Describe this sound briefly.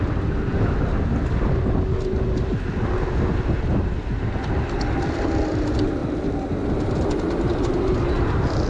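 Riding noise from an electric motorbike on the move: wind rushing over a GoPro's microphone with steady tyre and road rumble, under a faint wavering hum.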